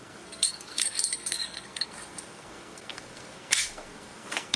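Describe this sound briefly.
Clinks, taps and knocks of glass jars, metal jar lids and cartridge cases being handled on a bench while reloading cartridges.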